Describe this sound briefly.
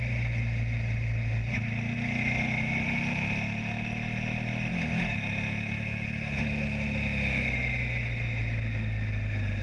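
Suzuki SV V-twin motorcycle engine under way on a winding descent, its revs climbing and dropping again several times as it pulls out of bends and rolls off into the next. A steady rush of wind runs underneath.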